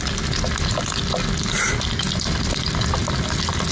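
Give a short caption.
Hot engine oil bubbling and sizzling in an aluminium kadhai over a wood fire, with many small pops and crackles scattered through a faint, steady hiss.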